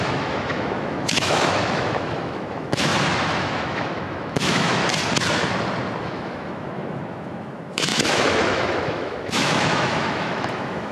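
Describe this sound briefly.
Display-grade (1.3G) aerial firework shells bursting in quick succession.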